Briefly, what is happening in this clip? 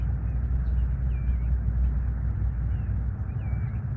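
Birds chirping and calling over and over in short notes.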